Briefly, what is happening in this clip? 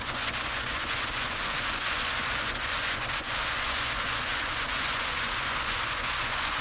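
Steady road and wind noise of a car driving along a freeway, an even rushing sound that stays the same throughout.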